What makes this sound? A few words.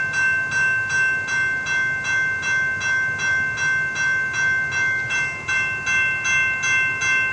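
crossing bell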